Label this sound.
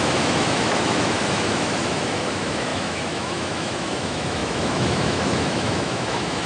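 ocean waves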